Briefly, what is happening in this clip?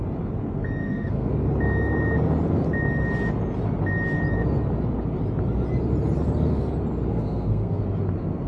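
Heavy diesel engines running steadily.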